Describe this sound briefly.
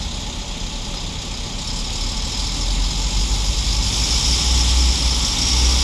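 Diesel engines of a Bayerische Oberlandbahn Integral diesel multiple unit running as the train starts to pull out.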